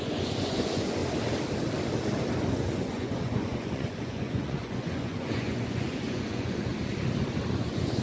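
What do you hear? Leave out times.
Lake Erie surf: waves rolling in and breaking on the shore, with wind buffeting the microphone.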